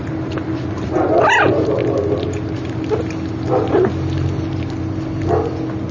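Newborn puppies squeaking and whimpering: one louder, rising high-pitched squeal about one and a half seconds in, then a few fainter short cries.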